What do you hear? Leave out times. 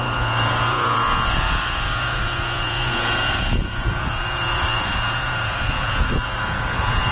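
Cordless battery-powered pressure washer running steadily: its motor-pump hums with a thin high whine over the hiss of the water jet.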